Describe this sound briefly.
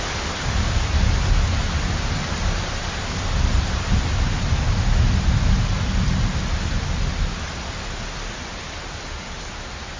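Thunderstorm: deep rolling thunder rumbles over a steady hiss of rain. The rumble swells several times.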